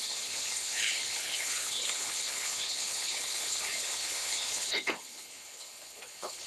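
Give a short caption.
Bell pepper strips, green onions and garlic sizzling in hot oil in a nonstick skillet, with tongs clicking and scraping against the pan as the vegetables are tossed.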